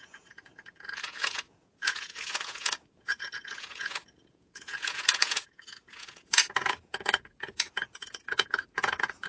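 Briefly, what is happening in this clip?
Steel screws jingling and clinking in and out of plastic bags, with the bags crinkling, and aluminium parts being handled and scraped while they are screwed together.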